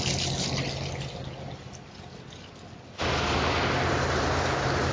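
Ferry's wake rushing and churning along the hull over the steady low hum of the ship's engines, cutting in suddenly and loud about three seconds in. Before that, a fainter engine hum and water noise fade down.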